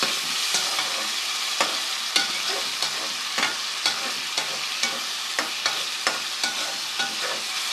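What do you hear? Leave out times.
Diced potatoes and chopped tomatoes sizzling as they fry in oil with onion and ginger-garlic paste, while a spoon stirs and scrapes against the pan in irregular clicks.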